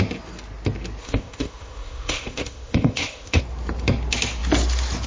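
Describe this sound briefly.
Screwdriver tip clicking and scraping against the plastic brush holders and housing of a Hitachi DH28PCY rotary hammer's motor while the carbon brushes are pried out: a scatter of small irregular clicks and knocks.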